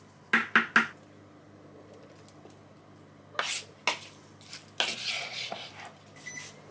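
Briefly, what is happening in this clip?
Kitchen work: scattered clinks and knocks of bowls and utensils.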